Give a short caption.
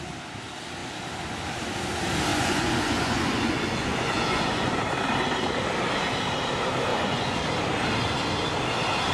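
A JR Freight EF210 electric locomotive hauling a long container freight train approaches and passes at speed.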